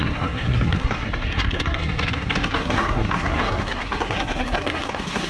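Mountain bike rolling fast down a leaf-strewn, stony singletrack: tyres crackling over dry leaves and loose stones and the bike rattling, with wind rumbling on the microphone.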